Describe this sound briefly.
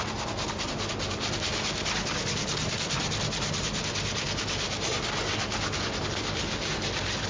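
Hands scrubbing a shampoo-lathered scalp: steady wet rubbing of foam and hair.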